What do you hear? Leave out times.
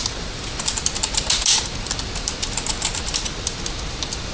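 Typing on a computer keyboard: an irregular string of key clicks.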